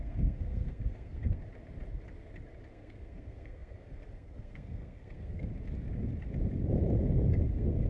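Wind buffeting the microphone of a camera on a moving bicycle, a gusty rumble that comes in short surges at first and grows louder and steadier about two-thirds of the way through.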